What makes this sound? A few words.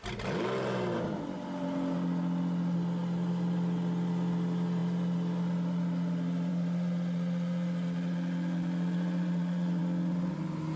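car engine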